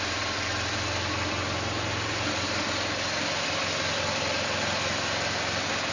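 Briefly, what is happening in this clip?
A 2009 BMW R1200GS's air/oil-cooled boxer twin engine idling steadily.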